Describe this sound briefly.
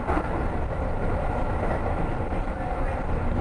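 Running noise heard inside a Keio 7000 series electric train car at speed: a steady, heavy rumble of wheels on rail with a few faint knocks.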